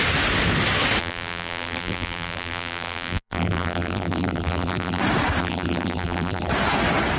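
Rushing floodwater and heavy rain in a street: a loud, even rush of water noise. It cuts out for an instant about three and a half seconds in, then carries on as before.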